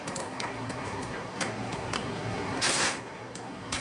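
Light metal clicks and taps of hand tools working on a moped's front wheel hub as it is taken apart, with a short harsh burst of noise about three seconds in.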